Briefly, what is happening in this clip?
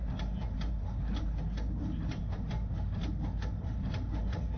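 Crown 4-4-0 coal-fired 24-inch-gauge steam locomotive running along the track, heard from its cab: a steady low rumble with rapid, irregular clicking.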